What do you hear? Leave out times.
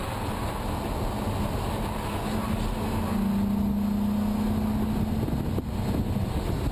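Race car engine heard from inside the cabin, running hard at speed.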